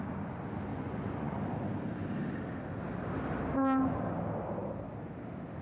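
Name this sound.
truck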